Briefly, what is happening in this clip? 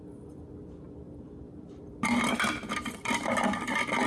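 Kitchen counter sounds: a glass jar and a stainless steel tumbler knocked and set down, with sharp clinks and taps.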